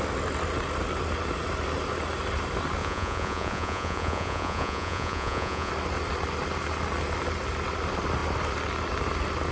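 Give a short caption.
Steady low rumble of a vehicle driving along a concrete road, engine and tyre noise heard from on board.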